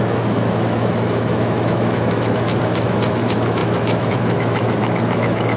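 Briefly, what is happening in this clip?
Small twisted-wire brass brush scrubbing back and forth in the grooves of old steel Eagle Claw slip-joint pliers, a steady scratchy rubbing.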